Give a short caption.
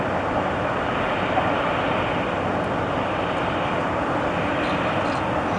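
Steady city background noise.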